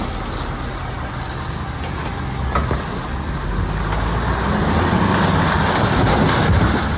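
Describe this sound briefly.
Full-size diesel truck driving slowly on a dirt trail.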